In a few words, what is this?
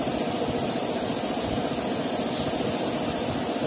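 machine shop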